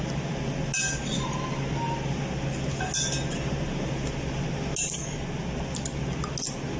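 Metal spoon clinking against a ceramic bowl while eating, four short ringing clinks a second or two apart.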